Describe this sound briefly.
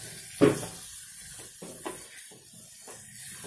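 Spatula stirring a capsicum masala curry in a metal kadai: irregular scrapes and knocks against the pan over a light sizzle of the frying vegetables.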